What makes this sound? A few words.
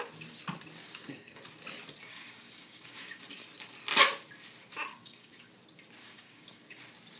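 air cushion packing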